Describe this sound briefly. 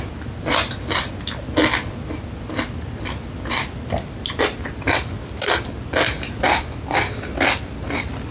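A person biting and chewing crunchy food close to the microphone.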